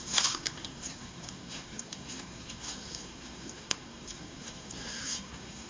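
A crunchy bite into a raw apple about half a second in, then chewing with scattered small crunching clicks.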